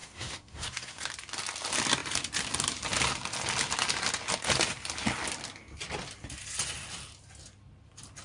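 Clear plastic bag crinkling and rustling as a plastic model-kit sprue is handled and slid out of it, dying down near the end.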